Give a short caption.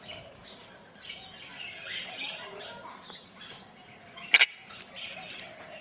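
Male red-sided Eclectus parrot vocalising.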